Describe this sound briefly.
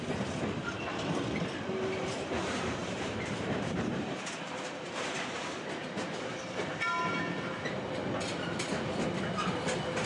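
Container freight train's flat wagons rolling past on the near track: a continuous rumble of steel wheels on rails, with repeated clicks as the wheels run over rail joints and a few brief whining tones.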